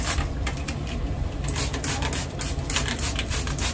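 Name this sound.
spray bottle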